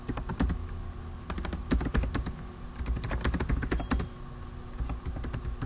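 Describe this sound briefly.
Typing on a computer keyboard: runs of quick keystroke clicks in bursts with short pauses between them.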